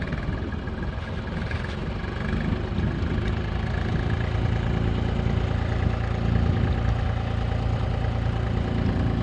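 An engine running steadily. It grows louder over the first few seconds, then holds, and cuts off suddenly near the end.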